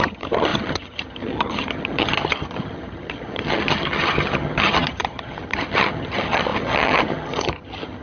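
Small clear plastic glitter bags crinkling and rustling as they are handled, in short irregular crackles that die away near the end.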